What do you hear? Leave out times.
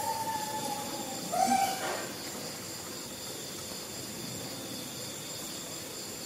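Baby macaque giving soft, high, pitched coo calls.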